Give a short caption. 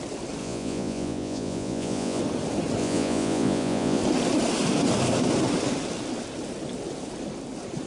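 Sea surf washing on a sandy beach.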